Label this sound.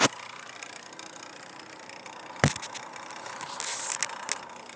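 clicks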